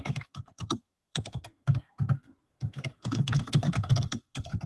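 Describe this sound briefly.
Typing on a laptop keyboard.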